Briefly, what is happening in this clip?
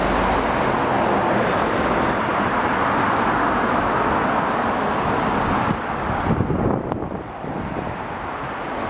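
Steady road traffic noise.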